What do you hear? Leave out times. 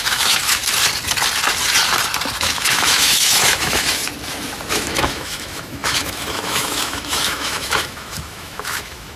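Paper and fabric scraps being handled and pressed down on a wooden tabletop.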